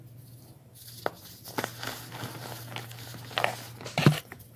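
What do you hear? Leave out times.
Pressed baking soda blocks being crushed and crumbled in bare hands. The sound comes in bursts of dry crunching and crackling with sharp cracks, separated by short pauses.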